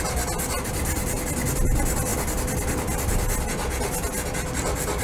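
Hard Nitram charcoal stick scratching across coarse-grained cheap watercolour paper in quick, even back-and-forth strokes, several a second, as a patch is shaded in.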